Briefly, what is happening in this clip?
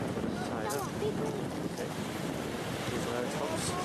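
Wind buffeting the microphone with a rough, uneven rumble, over the wash of sea water against the wharf.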